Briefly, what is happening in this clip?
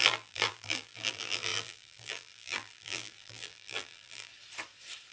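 Metal spoon scraping and stirring lumps of crystallised sugar around a dark pan, in repeated rasping strokes with brief pauses. The sugar has seized hard instead of melting.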